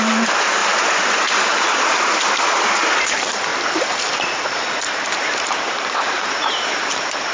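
Shallow stream water running over stones, with scattered clicks and crunches of footsteps on rocks, gravel and dry stems along the bank. The running water is louder for the first three seconds or so, then softer.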